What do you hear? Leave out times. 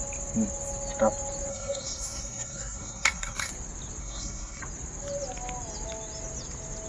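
Insects droning steadily at a high pitch, with scattered short bird chirps and a few sharp knocks.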